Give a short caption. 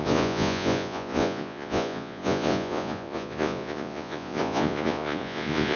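Fireworks going off in a dense, continuous barrage of rapid bangs and crackles.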